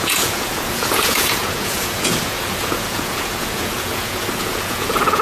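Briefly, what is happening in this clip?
Abyssinian guinea pig purring while being stroked.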